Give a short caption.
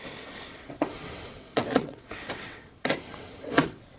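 Spanner on the collet nut of a DeWalt D26204K router being worked to tighten a freshly fitted cutter.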